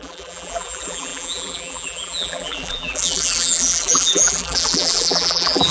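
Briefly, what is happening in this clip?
Birds chirping over a shallow creek's running water.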